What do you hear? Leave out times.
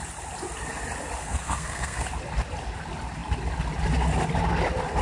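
Water trickling and splashing down the stepped stone basins of a garden fountain.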